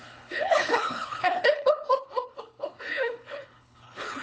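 A young woman laughing in a run of short chuckles and giggles, starting about half a second in and dying away near the end.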